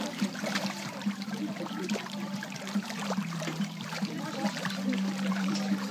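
Swimming pool water lapping and trickling, with small splashes, over a steady low hum.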